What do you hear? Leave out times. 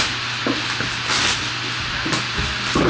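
Cardboard trading-card box being handled and slid out of its sleeve: a few brief, faint rustles and scrapes of card on card.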